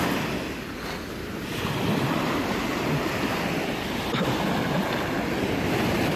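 Sea surf washing steadily on the shore, with some wind on the microphone and one sharp knock about four seconds in.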